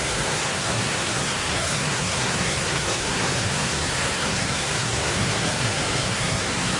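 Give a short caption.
Steady rain falling during a thunderstorm, an even hiss that holds at one level throughout.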